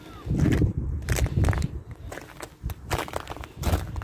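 Footsteps breaking thin ice on frozen puddles over grass: a run of sharp cracks and crunches, with the dull thud of the steps underneath.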